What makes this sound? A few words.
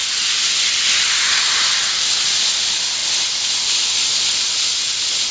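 sea waves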